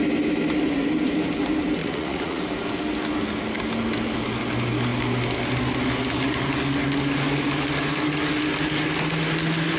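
KATO N-gauge model trains running on sectional track: a steady motor hum, with a lower hum coming up about three and a half seconds in as a train draws near. In the second half there is quick clicking of freight-wagon wheels over the rail joints as the train passes close.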